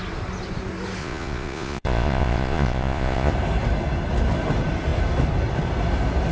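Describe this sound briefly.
Freight train of open gondola wagons passing close by.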